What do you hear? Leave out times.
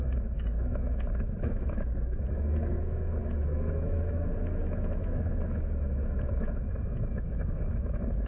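Polaris Sportsman 800 ATV's twin-cylinder engine running steadily as it rides along a dirt trail, with a heavy low drone.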